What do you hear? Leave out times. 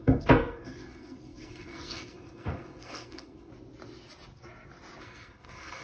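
Hands laying and pressing masking tape down onto illustration board.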